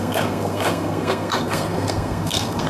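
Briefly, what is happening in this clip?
Close-up eating sounds: a person chewing mouthfuls of fried rice and mutton curry, with faint irregular small clicks and crunches. A faint steady hum sits underneath.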